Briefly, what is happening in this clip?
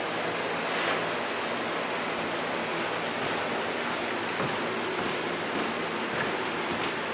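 Box fan and air conditioner running: a steady rushing noise with a low hum underneath. A couple of faint clicks sound within it.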